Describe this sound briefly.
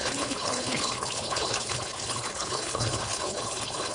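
Parboiled basmati rice being scooped out of its cooking water with a steel ladle and laid over chicken in a steel pot, with a steady watery sound of the starch water draining and splashing.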